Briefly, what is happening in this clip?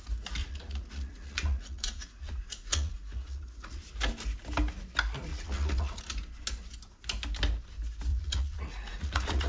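Irregular plastic clicks, rattles and knocks of engine-bay hoses, clips and connectors being worked loose by hand, over a low, uneven rumble.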